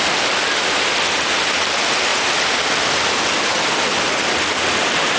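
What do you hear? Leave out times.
Small ocean waves breaking and washing up the shore.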